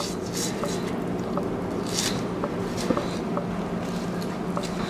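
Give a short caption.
Knife cutting and scraping along a raw turkey's bones, with soft wet squishing as the meat is pulled away and a few brief scrapes.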